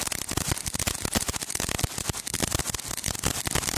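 Small tube firework on the pavement spraying sparks and shooting stars, with a dense, rapid crackling of many small pops.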